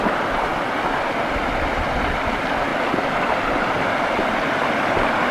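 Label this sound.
stream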